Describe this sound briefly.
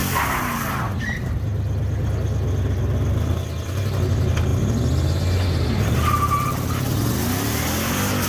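Dodge Ram pickup's engine revving, its note rising and falling several times as the truck is driven in a tight circle.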